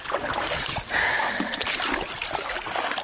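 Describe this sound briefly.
Water splashing and dribbling close by, irregular, with small clicks and knocks mixed in.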